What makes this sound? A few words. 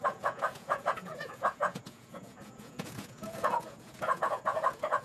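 bird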